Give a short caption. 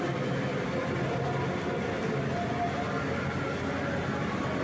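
Whoosh high-speed electric train rolling slowly alongside the platform as it pulls in, a steady low hum and rumble.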